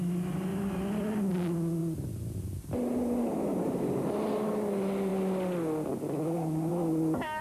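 Toyota Corolla WRC rally car's turbocharged four-cylinder engine running hard at high revs on a gravel stage, in two stretches broken briefly about one and a half seconds in. Its note dips and recovers about five and a half seconds in. Just before the end a steady horn-like tone begins.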